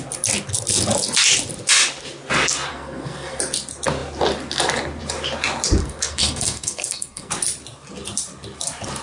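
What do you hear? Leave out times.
Small magnetic balls clicking and clacking as hands pull strands and columns of them off a magnet-ball structure and snap them back on, in irregular runs of sharp clicks.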